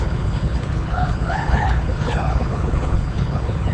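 A rooster crows faintly once, about a second in, over a steady low background rumble, with a few light clicks of a spoon against a ceramic bowl.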